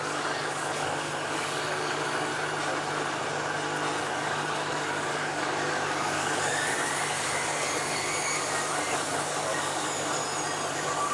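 Whirlpool AWM5145 front-loading washing machine on its spin cycle: a steady running noise from the drum and motor. About five and a half seconds in, a motor whine rises sharply in pitch as the drum speeds up, then holds and slowly sinks.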